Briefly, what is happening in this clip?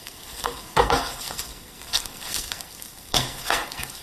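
Hardened chocolate cups being pushed out of a flexible silicone mold and handled, giving irregular sharp clicks and taps.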